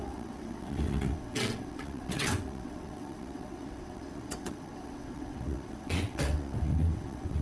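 Knocks and thuds inside a JR West 223 series electric train car standing at a station just before departure, typical of the doors closing. Several short sharp knocks, the loudest about one and two seconds in and a close pair about six seconds in, over a low rumble.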